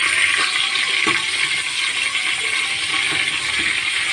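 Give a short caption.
Whole spices (cumin seeds, bay leaves, cinnamon, cardamom, cloves, black peppercorns) sizzling and crackling steadily in hot oil in a pressure cooker, the tempering stage where the spices splutter and release their aroma.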